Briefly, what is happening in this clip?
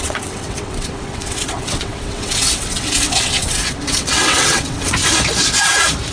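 Canvas rustling and rubbing as an annex pole is slid through the sleeve of a canvas divider wall.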